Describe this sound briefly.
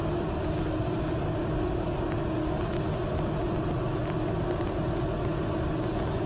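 Loud, steady rumbling noise with a constant hum, picked up by the nest-box webcam's microphone; it does not change at all, and no bird calls stand out.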